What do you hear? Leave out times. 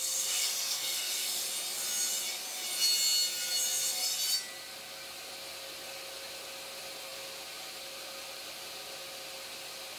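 Table saw cutting a groove along solid-wood cabinet door stiles, a rough ripping noise over the steady whine of the spinning blade.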